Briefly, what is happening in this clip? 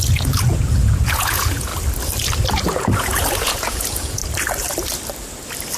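Kayak paddling on calm river water: paddle blades dipping and splashing with dripping water between strokes. There are a few sharp knocks.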